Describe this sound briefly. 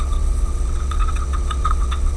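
Computer keyboard keys clicking in scattered runs of keystrokes, a few sharper single clicks among them, over a steady low electrical hum.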